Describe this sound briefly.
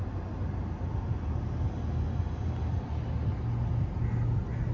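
Steady outdoor city background noise, dominated by a low rumble.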